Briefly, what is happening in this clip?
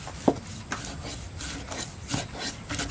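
A cleaver saws through slabs of raw pork belly on a wooden chopping block. It comes in bursts of quick rasping strokes as the blade works through the rind, with now and then a sharp knock of the blade on the wood.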